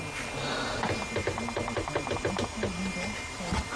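A quick run of light, evenly spaced clicks, about six a second for under two seconds, as a variac's knob is turned down to lower the lamp's supply voltage.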